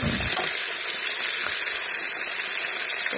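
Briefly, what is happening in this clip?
Fish frying in oil in a pan on a portable gas camping stove, sizzling steadily.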